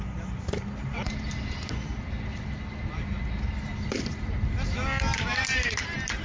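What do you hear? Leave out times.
Baseballs popping into a catcher's mitt.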